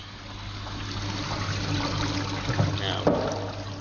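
A thin stream of water trickling into the hydraulic bench's measuring tank at a low, laminar-range flow rate, growing louder over the first second or two, over the steady low hum of the bench's pump.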